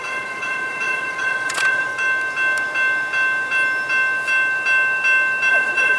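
Railroad grade crossing bell ringing steadily, about two to three strokes a second, getting louder about a second in: the crossing signals are warning of an approaching train.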